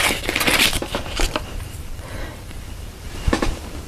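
Packaging being handled as a small pewter figure is taken out: a flurry of light crinkling and clicks in the first second and a half, then quieter rustling with a couple of soft taps.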